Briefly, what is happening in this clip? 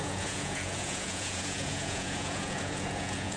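A steady low mechanical hum, like a motor or fan running, over a noisy background, with a few scattered clicks and knocks.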